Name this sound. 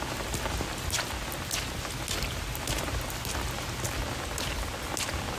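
rain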